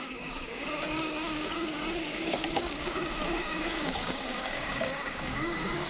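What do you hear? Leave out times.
Axial SCX10 II scale RC crawler's electric motor and gear drivetrain whining as it crawls up a steep dirt trail.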